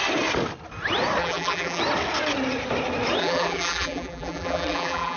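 Traxxas X-Maxx 8S brushless RC monster truck motor revving up and down about four times, its whine rising and falling in pitch, with a few sharp knocks. Near the end, a steady scraping as the truck's rear skid buttons drag on the tarmac.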